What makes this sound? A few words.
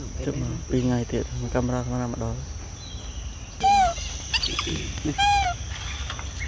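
monkey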